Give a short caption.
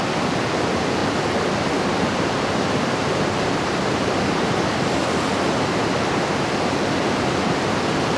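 Steady rush of flowing river water.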